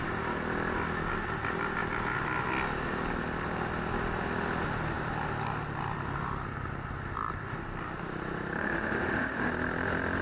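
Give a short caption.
Dirt bike engines running and revving, the pitch rising and falling as the throttle opens and closes.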